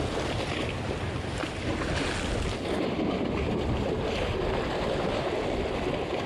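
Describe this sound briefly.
Choppy waves slapping and splashing against a concrete sea wall.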